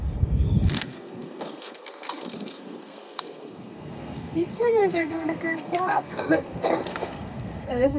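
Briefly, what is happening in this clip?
Long-handled loppers cutting through woody hydrangea stems.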